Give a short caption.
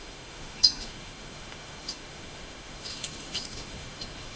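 Climbing gear clinking.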